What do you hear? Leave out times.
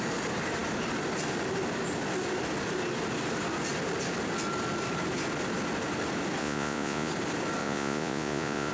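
Freight cars of two trains passing close together, a loaded mixed manifest and an empty coal train: a steady rumble and clatter of steel wheels on rail, with brief high-pitched wheel squeals.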